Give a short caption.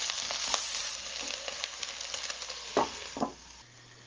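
Eggplant pieces sizzling in oil in a nonstick frying pan while a wooden spatula stirs them, with small scraping clicks.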